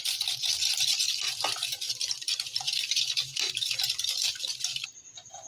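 Stainless wire balloon whisk beating eggs and sugar in a ceramic bowl: rapid clicking and swishing of the wires against the bowl, which stops suddenly about four and a half seconds in.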